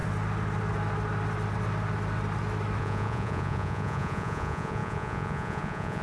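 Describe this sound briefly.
Engine and road noise inside a vehicle's cab while driving at highway speed.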